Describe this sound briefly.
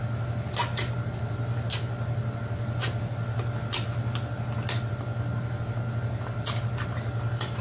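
Close-miked mouth sounds of eating sauced chicken wings: scattered wet smacks and clicks over a steady low hum.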